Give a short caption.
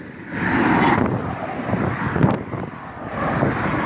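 Airbus A380 jet engines rumbling in reverse thrust as the airliner slows on the runway just after touchdown.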